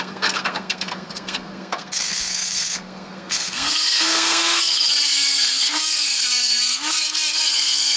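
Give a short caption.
Wire-feed (MIG) welder crackling in short, irregular bursts as it tack-welds a steel floor bracket.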